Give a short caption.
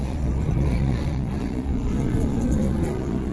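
Muscle-car V8 engines revving hard as the cars go past, in several rising and falling revs.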